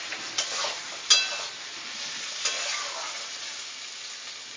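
Steel spatula scraping and clinking against a metal kadai while stirring a thick, dry oyster and potato masala, over a steady sizzle. There are a handful of strokes in the first three seconds, and the sharpest, ringing clink comes about one and a half seconds in.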